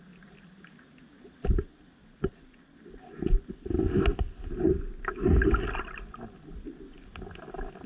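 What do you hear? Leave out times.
Underwater sound from a camera resting in a seagrass bed: scattered sharp clicks and knocks.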